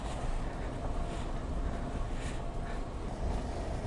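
KTM adventure motorcycle riding over a rough, stony off-road track: the engine runs steadily under a loud low rumble of wind and tyre noise.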